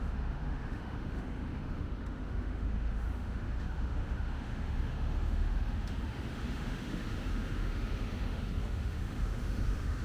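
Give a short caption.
Road traffic driving past: a steady low rumble of cars.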